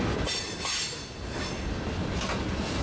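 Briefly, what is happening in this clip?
A freight train's cars rolling past.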